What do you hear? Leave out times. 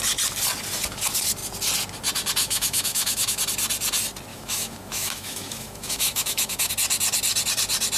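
Hand-sanding a strip of English bridle leather with a small piece of sandpaper.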